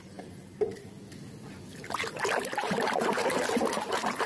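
Water sloshing and splashing as a hand scrubs a muddy plastic toy in a tub of water. It begins about two seconds in, after a quiet start with a single light knock.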